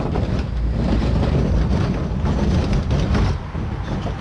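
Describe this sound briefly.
Heard from on board a steel roller coaster car: the wheels rumble and rattle along the track while wind buffets the microphone.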